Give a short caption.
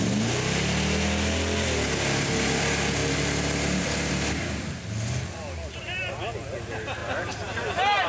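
Off-road vehicle's engine revving hard while stuck in a mud trench.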